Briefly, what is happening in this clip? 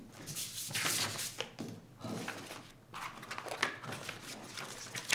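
Paper rustling and being rummaged through in a run of short crinkling bursts.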